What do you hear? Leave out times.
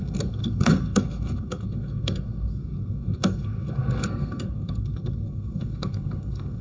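Small clicks and taps of a screwdriver working the terminal screws of a plastic thermostat base, with wires being handled.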